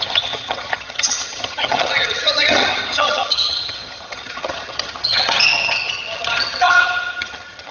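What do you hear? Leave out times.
Futsal being played on a wooden gym floor: the ball being kicked and bouncing with sharp knocks throughout, sneakers squeaking in short high chirps, and players calling out now and then.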